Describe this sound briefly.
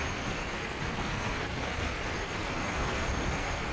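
Steady, loud hiss and roar of hose-fed compressed-air spraying equipment working on steel girders, with a constant high whine above it.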